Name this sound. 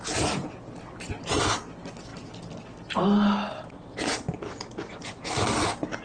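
noodle slurping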